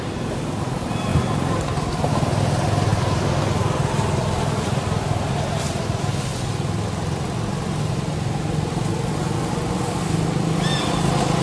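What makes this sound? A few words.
engine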